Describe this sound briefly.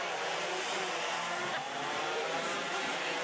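Two-stroke Yamaha RX-King drag bikes of the 140 cc class racing down the strip at high revs. Several engine notes rise and fall in pitch over and over.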